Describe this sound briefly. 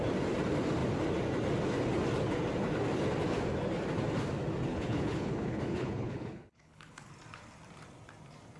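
A 7-line subway train of R188 cars pulls out of an elevated station. Its propulsion motors whine, rising in pitch, over wheel and rail noise with clickety-clack that builds loud as the train gathers speed.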